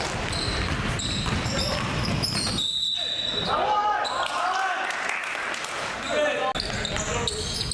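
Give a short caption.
Live sound of an indoor basketball game: a ball bouncing on the hardwood floor amid players' shouts and voices, echoing in a large gym.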